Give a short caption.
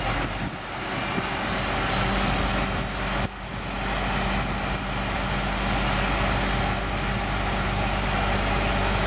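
International DT466 diesel engine of a dump truck running steadily while the hydraulic hoist lowers the dump bed.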